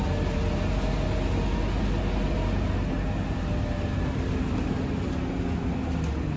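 Scania K230UB city bus's rear-mounted diesel engine and drivetrain running at steady cruise, heard from inside the passenger cabin: a continuous low drone with road noise and a faint whine.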